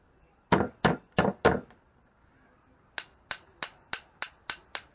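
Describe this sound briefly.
Hammer striking steel tubing and a rod, with a metallic ring on each blow.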